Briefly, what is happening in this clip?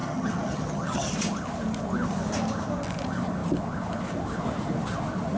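Steady low hum of a Tatra T3 tram's on-board equipment, with many short rising-and-falling chirps and scattered light clicks over it.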